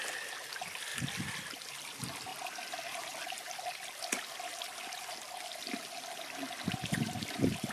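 Soft mouth and pouch-handling sounds of someone tasting apple sauce from a pouch, a few short ones with the loudest near the end, over a steady hiss and a faint constant hum.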